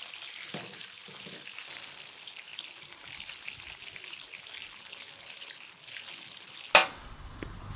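Raw chicken pieces frying in oil in a pan, a soft steady sizzle with small crackles. Near the end a single sharp knock, then the low rumble and crackle of a wood fire in the stove's firebox.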